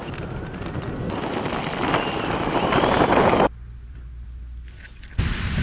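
Wind buffeting the camera microphone while riding an e-scooter: a rough, rushing noise that cuts off abruptly about two-thirds of the way in, leaving a quieter low hum.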